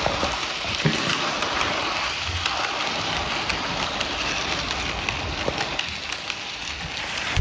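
Model train cars rolling past on toy track: a steady clatter of small wheels on the rails with many quick clicks. Near the end there is a single heavy thump.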